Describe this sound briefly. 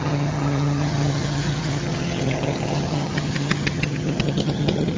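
Motorcycle engines riding on ice. The engine note rises and falls again and again as the riders open up and back off.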